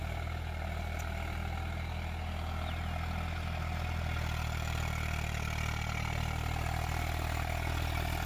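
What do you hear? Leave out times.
Eicher 380 tractor's diesel engine running steadily under load while ploughing: a continuous low drone with little change in speed.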